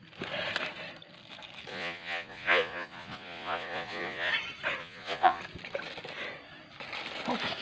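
Thin plastic bags crinkling and rustling on and off as hands handle them.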